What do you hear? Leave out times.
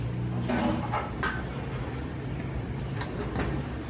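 Aluminium camping cookware, a pot and a kettle, being handled and shifted on a camp table.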